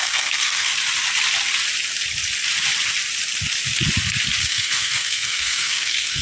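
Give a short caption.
Heavy rain falling steadily, a constant hiss, with a few sharp drop strikes close by. An irregular low rumble comes and goes underneath.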